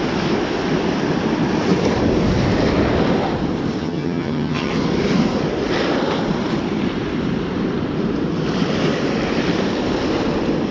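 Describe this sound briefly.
Heavy storm surf breaking and washing up the beach, with wind buffeting the microphone.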